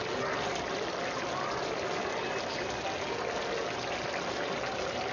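Chicken adobo simmering in its vinegar sauce in a frying pan, a steady faint bubbling hiss.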